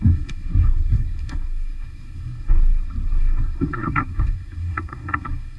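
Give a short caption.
Uneven low rumble of wind and water on a small fishing boat, swelling and fading.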